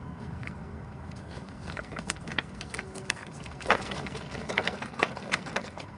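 A 5-litre plastic jug of liquid being shaken to mix it: a string of quiet clicks and knocks of the plastic, densest in the second half, with liquid sloshing.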